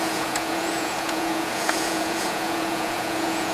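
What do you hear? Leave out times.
Steady background hum and hiss with a few faint clicks and short, faint high whistles.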